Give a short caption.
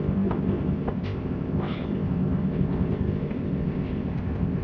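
Low rumble of a moving vehicle heard from inside.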